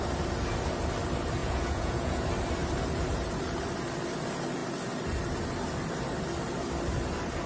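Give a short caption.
Helicopter engine and rotor running as it hovers, heard from right at the open cabin door.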